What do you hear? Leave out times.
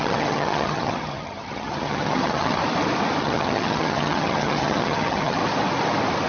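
River water running over a rocky bed.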